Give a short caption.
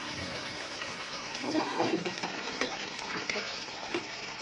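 Spiced gravy simmering and bubbling with a steady hiss in a frying pan.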